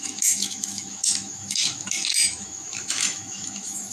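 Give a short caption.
A steel spoon clinking and scraping against a glass bowl and a dish as dry fruits are pushed into milk and stirred in.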